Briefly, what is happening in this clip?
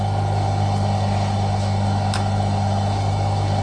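Steady low electrical hum of bench equipment.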